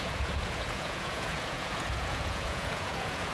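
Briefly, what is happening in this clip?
Steady hiss of water.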